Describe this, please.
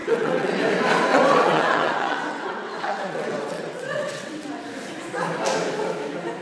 Crowd laugh for Long time
Crowd, laugh, laughter